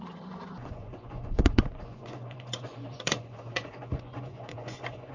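Small plastic bottle shaken and knocked against a wooden desk: a cluster of heavy thumps about one and a half seconds in, then a few sharp clicks and taps, over a steady low hum.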